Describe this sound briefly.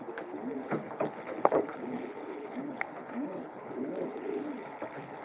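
Racing pigeons cooing, a low warbling coo that comes and goes, with a few sharp clicks.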